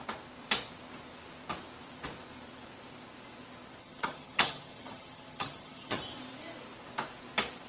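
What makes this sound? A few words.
clicks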